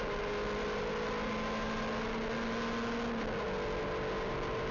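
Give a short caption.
Rally car's engine heard loud from inside the cabin on a stage run.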